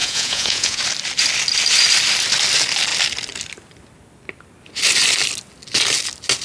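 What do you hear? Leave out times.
Plastic bag of granola crinkling as it is handled and tipped to pour cereal into a bowl.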